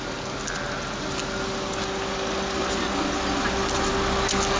Vulytsya Festyvalʹna, Slavutych, Kyivska oblast, Ukrajina - Workers returning to the housing estate